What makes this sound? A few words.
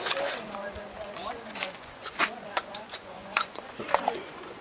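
shotgun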